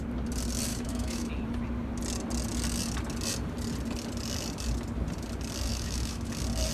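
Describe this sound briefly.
Sportfishing boat's engine running with a steady drone, under rushing water and wind, while a big-game reel is cranked with a mechanical clicking during a wahoo fight.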